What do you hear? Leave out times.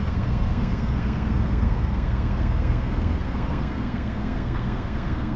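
Ford F-150 pickup truck running, a steady low rumble.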